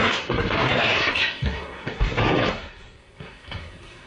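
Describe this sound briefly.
A rolled-up sheet of old wood-pattern floor covering rustling and scraping as it is handled and carried through a doorway, with a few knocks against the frame.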